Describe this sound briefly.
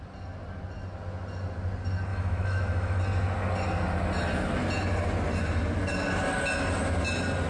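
Diesel-hauled passenger train passing through the station.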